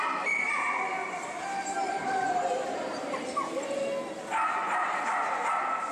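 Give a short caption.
A dog barking over and over, nearly without a break, with a person's voice mixed in.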